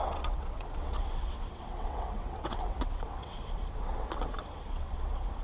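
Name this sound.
breathing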